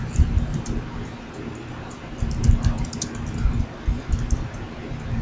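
Typing on a computer keyboard: quick, irregular keystrokes, a scattered run of taps that thickens into a faster flurry about two seconds in.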